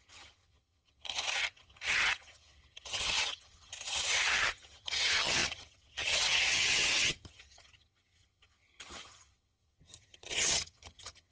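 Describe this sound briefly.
Red Velcro (hook-and-loop) strips being peeled apart.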